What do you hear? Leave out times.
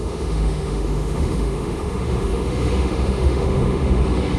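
Car engine and tyre noise heard from inside the cabin, growing louder as the car picks up speed up an overpass.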